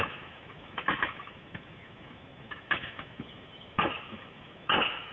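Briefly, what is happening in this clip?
Machete blows chopping bamboo.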